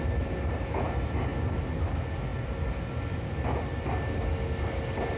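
Nankai Line electric commuter train rolling along the platform: a steady low rumble with pairs of clacks as its wheels cross rail joints.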